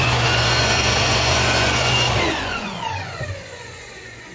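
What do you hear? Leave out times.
Electric miter saw started and cutting through a piece of wood, loud from the first instant.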